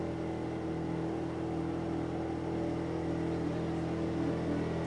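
Engine of a small Nile tourist motorboat running steadily under way, heard from aboard, a constant hum with an even hiss over it.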